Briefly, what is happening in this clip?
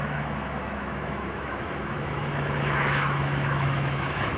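Twin turboprop engines of a Grumman S-2T Tracker air tanker.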